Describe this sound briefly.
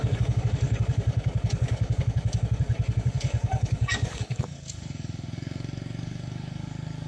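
Small motorbike engine carrying the ride.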